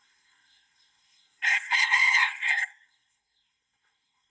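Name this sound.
rooster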